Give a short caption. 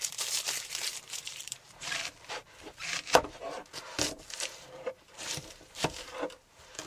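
Irregular rustling, crinkling and sharp knocks, the sound of things being handled and moved about.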